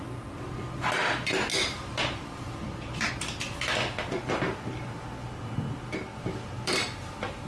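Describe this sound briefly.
Stainless-steel rotary grater clattering and knocking against a wooden tabletop as it is handled.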